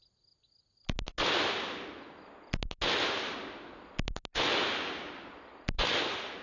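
M2 carbine in .30 Carbine firing full auto in four short bursts of a few rapid shots each, every burst ringing out in a long echo that fades over about a second and a half.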